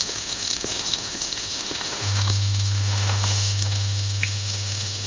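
Water hissing and dripping from a pinhole leak in a copper water supply pipe. A steady low hum joins it about two seconds in.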